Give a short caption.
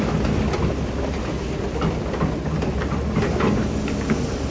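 Heavy earthmoving machinery working loose stone.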